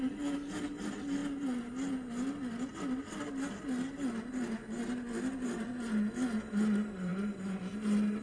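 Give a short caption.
Brushed 550 electric motor and gear drivetrain of an RC rock crawler whining under throttle.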